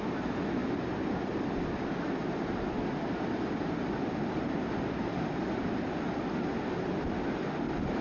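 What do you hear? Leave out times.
Steady rushing wind noise on the microphone with uneven low buffeting, as while riding a bike along.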